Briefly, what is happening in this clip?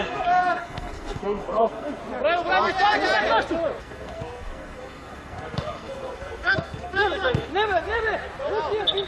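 Players' voices shouting and calling during a mini-football match, with the thuds of the ball being kicked now and then.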